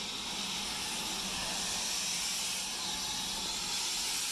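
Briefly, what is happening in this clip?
BR Standard Class 4MT 2-6-4 tank locomotive 80151 rolling slowly past with its cylinder drain cocks open, letting out a loud, steady hiss of steam.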